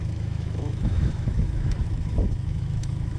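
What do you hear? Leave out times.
Boat engine running steadily at trolling speed, a low even hum.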